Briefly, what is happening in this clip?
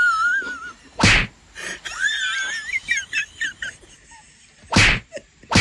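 Two tabby cats in a standoff: wavering, high-pitched yowls broken by four loud, sharp hisses.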